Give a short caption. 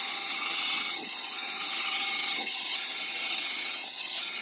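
Electric bench grinder's wheel grinding the teeth of a sawmill bandsaw blade.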